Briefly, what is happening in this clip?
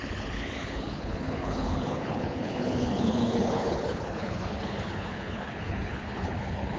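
Heavy diesel engine running.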